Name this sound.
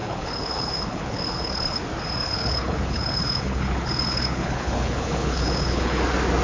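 insect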